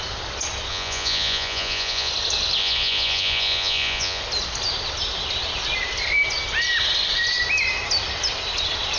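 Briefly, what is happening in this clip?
Forest ambience with frogs croaking: many short calls and trills overlapping in a continuous chorus, with a few louder calls standing out now and then.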